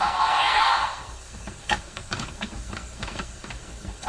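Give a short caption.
Plastic clicking from an Energon Omega Supreme toy as its wheel mechanism is worked by hand. There are many small clicks.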